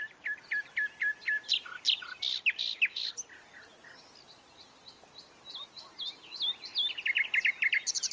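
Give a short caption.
A songbird, which the uploader identifies as a nightingale, singing a string of varied phrases, each a rapid run of repeated notes or trills with short pauses between them. The last phrase is a run of notes that grows steadily louder.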